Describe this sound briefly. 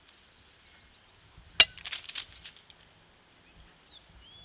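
Open wood fire under a whole roasting pig: crackling with scattered sharp pops, and small birds chirping.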